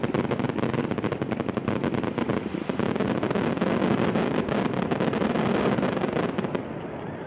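Fireworks barrage: a rapid, dense run of bangs and crackles. It stops about six and a half seconds in, leaving a duller, lower noise.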